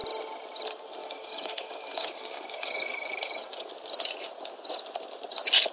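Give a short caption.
Campfire crackling and popping.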